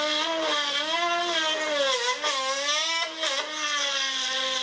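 Handheld Dremel rotary tool running with its bit cutting into a wooden control surface to remove a glued-in Robart hinge. The motor's whine wavers up and down in pitch as the bit bites into the wood and eases off.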